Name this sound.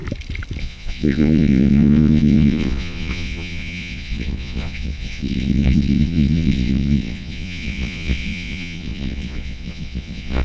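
scuba regulator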